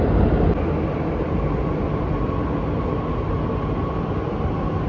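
Delhi Metro train running: a steady rumble with a faint, even high whine.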